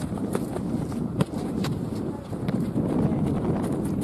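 Running footsteps of soccer players on a hard dirt pitch, with several sharp knocks, the loudest about one and a half seconds in, over wind buffeting the microphone.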